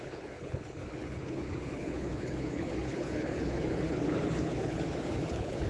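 Steady low rumble of wind buffeting the microphone over the sound of the sea, swelling a little midway.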